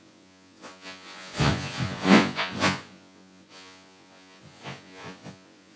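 Handling noise: a quick run of rustles and knocks, the loudest two about a second apart, then a few faint taps near the end.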